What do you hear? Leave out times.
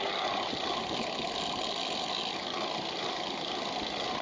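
Steady road and wind hiss from a moving bicycle, picked up by a bike-mounted camera, with a few sharp rattles.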